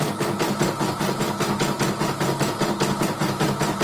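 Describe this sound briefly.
CNY E900 computerized embroidery machine stitching a design, a steady, rapid run of needle strokes as the embroidery unit moves the hoop.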